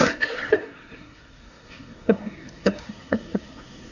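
A short burst of voice, then a few scattered light clicks and taps.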